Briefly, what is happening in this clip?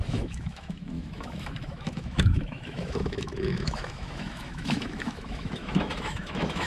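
Wind buffeting the microphone and water washing around a small fishing boat, with a few irregular knocks.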